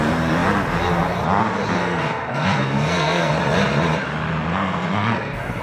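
Vintage motocross bike engine revving up and down repeatedly under load as it climbs the hill, its pitch rising and falling several times and fading somewhat toward the end.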